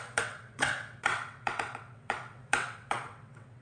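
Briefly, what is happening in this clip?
Plastic pens tapped against a hard surface in quick, uneven drumming strokes, each a sharp click with a short ring.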